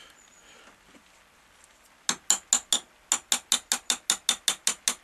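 A fast, even run of light metallic taps, about five a second, starting a couple of seconds in, driving a long linear bearing out of its housing.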